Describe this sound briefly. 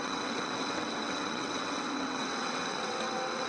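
Motorcycle engine running at a steady pace while riding, its note drifting slightly and shifting a couple of times, under a constant rush of wind and wet-road noise.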